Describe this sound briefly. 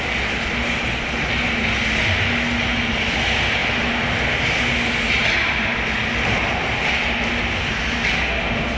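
Ice hockey in play on an indoor rink: a steady rumble of skating and rink noise over a constant low hum.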